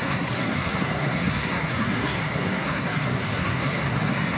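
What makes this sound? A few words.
freight train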